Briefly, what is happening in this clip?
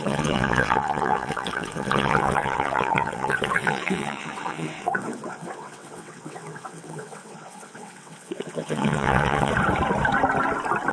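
A scuba diver breathing through a regulator, heard underwater.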